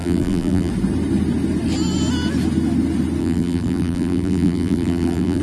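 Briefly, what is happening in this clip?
Airliner cabin noise while taxiing: a steady low rumble of the jet engines and the rolling aircraft, heard from inside the cabin.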